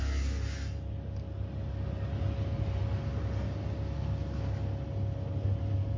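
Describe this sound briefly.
A steady low machine hum with a constant mid-pitched tone running underneath, like a motor running in the background.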